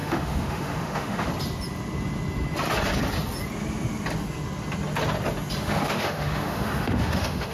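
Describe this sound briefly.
Peterbilt 320 automated side-loader garbage truck emptying curbside carts: the engine runs steadily and revs up with rising whines as the hydraulic arm lifts, and there are several loud bangs as carts are shaken out into the hopper and set back down.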